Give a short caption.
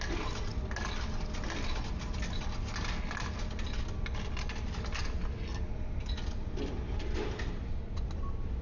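Coins jingling and clinking in clusters as they are handled and fed into a meal-ticket vending machine, over the steady low hum of the ferry.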